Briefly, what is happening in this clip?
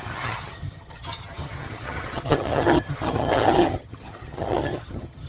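Hands scraping and scooping loose earth in a dug-out fox burrow, in a series of short, uneven scrapes.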